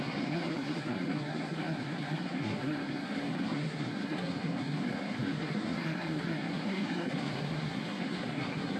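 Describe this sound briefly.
A tugboat's diesel engine running steadily under load as it pushes a barge.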